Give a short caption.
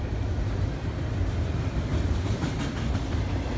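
BNSF intermodal freight train of double-stack container cars passing close by: a steady heavy rumble with wheels clattering over the rail joints and faint squealing that comes and goes.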